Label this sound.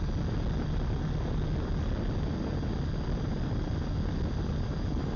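hexacopter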